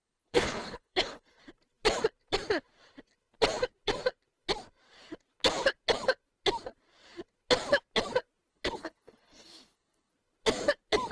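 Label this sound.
cough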